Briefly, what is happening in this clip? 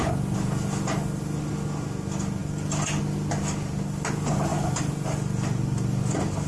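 Irregular clatter and knocks from a homemade train of a wagon, a loaded cart, a covered trailer and a stroller roped together, rattling as it is handled and pulled along the street, over a steady low hum. The clatter comes in scattered bursts.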